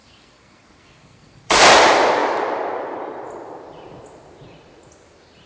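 A single shot from a Sig Sauer P365 9mm micro-compact pistol about a second in. Its report echoes and dies away slowly over several seconds.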